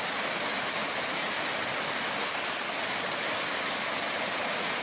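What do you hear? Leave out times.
Steady rush of river water churning at the foot of a concrete wall: an even, unbroken hiss.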